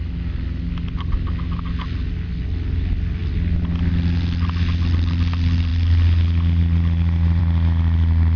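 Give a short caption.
Light tow plane's propeller engine running at full takeoff power as it pulls a glider aloft on a tow rope.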